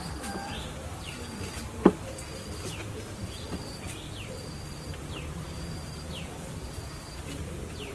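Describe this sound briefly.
Birds calling outdoors in short falling chirps.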